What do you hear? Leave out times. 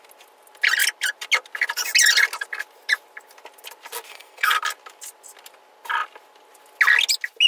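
Short, high-pitched squeaks in irregular clusters, some sliding up or down in pitch, with gaps of quiet between them.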